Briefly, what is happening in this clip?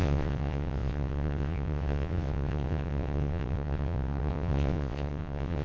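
Steady engine and road noise heard from inside a moving combi, a public-transport minibus.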